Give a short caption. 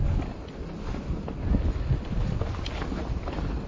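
Wind buffeting the microphone over the rumble of an electric mountain bike's tyres on a stony trail, with frequent clicks and knocks as the bike rattles over rocks.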